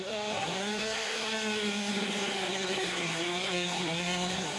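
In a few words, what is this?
chainsaw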